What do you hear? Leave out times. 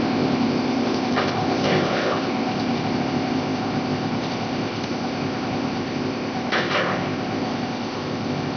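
Steady machine hum with two constant tones, broken by a few short knocks and clatters as sandwiches are cut and handled on a counter.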